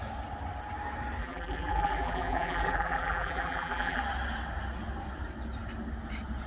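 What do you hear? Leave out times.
Distant road traffic under a steady deep rumble.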